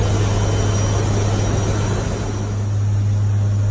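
Steady turboprop drone inside the flight deck of an Air Force Reserve WC-130J Hercules in flight: a deep, even propeller hum under a loud hiss of engine and air noise.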